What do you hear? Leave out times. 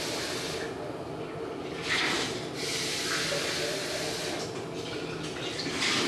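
Kitchen tap running into a stainless steel sink in several spells, water splashing over a container held under the stream.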